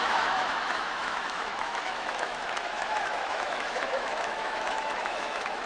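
Audience applauding, loudest at the start and slowly dying down.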